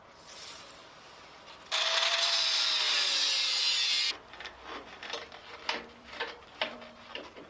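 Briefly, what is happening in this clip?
Handheld angle grinder cutting through the steel tube frame of an old bus seat, in three loud bursts of harsh, high-pitched grinding with the motor whine sagging under load. Between the cuts there are lighter clinks and knocks of metal.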